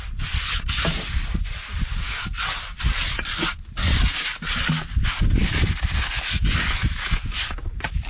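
A hand trowel scraping and smoothing wet cement on a floor screed, in repeated rasping strokes at about two a second.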